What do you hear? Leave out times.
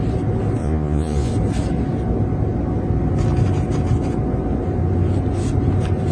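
Paintbrush strokes spreading paint across a canvas: faint, scratchy brushing that comes and goes over a steady low hum.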